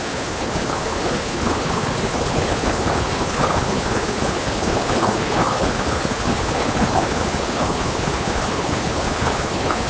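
Steady hiss of room noise with no distinct event, and a faint tick about half a second in.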